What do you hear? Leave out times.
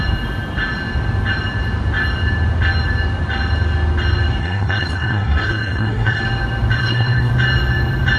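A train approaching from a distance.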